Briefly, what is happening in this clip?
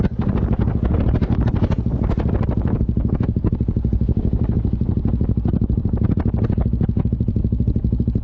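Yamaha XT660X motorcycle's single-cylinder engine running through its exhaust with a steady low note, under a hiss that rises and falls.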